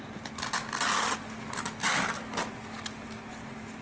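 Handling noise as a fabric morale patch is fitted onto a nylon bag's hook-and-loop panel: two short rustles about a second and two seconds in, with small scattered clicks.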